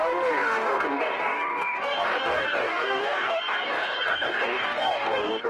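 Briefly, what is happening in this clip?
CB radio receiver on channel 28 picking up skip: several stations transmitting over one another, a jumble of garbled, overlapping voices. Steady heterodyne whistles sit on top, changing pitch several times as carriers key up and drop, so the channel is doubled and blocked.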